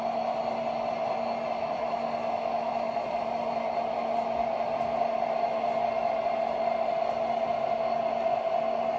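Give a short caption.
O gauge model coal hopper cars rolling steadily on the layout's track, a continuous even rolling noise with a faint steady hum under it.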